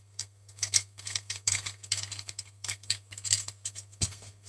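Small plastic and metal parts being handled and fitted in the optical-drive bay of an opened MacBook Pro, where a second-drive caddy replaces the superdrive: a quick, irregular run of light clicks, taps and scrapes, with two duller knocks near the end.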